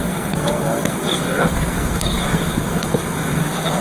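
Roundnet (Spikeball) rally: a few sharp slaps of the small rubber ball off players' hands and the trampoline net, the loudest about two seconds in, over faint voices.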